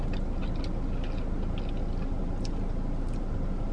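Steady low rumble of a running car heard inside its cabin, with a few faint clicks and crinkles from a plastic sauce cup being handled.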